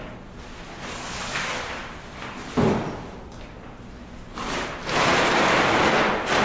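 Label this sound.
sheet rustling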